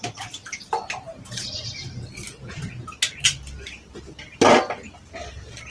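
Small wet splashes and drips with scattered light clicks as potatoes are handled in metal pots of water, with one sharper knock a little past halfway.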